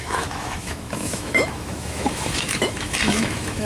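A murmured 'mm-hmm' at the start, then a few scattered light clicks and knocks over quiet background hiss.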